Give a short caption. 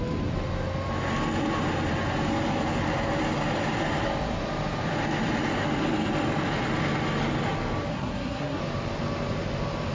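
Gas-powered leaf blower running just outside the closed bus door, heard from inside the bus, its air blown along the door seam to hunt for a leak.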